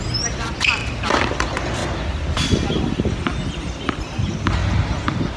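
Tennis ball impacts on a hard court: two sharp hits about half a second apart, the second the loudest, then a few faint light taps.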